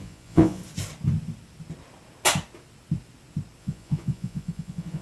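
A young Dogue de Bordeaux gnawing at her rubber ball: scattered soft knocks and clicks, with one sharper click a little under halfway. Near the end comes a quick run of low pulses, about ten a second, that fade out.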